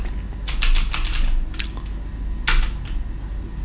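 Typing on a computer keyboard: a few quick keystrokes about a second in, then single key presses, the loudest near three seconds in.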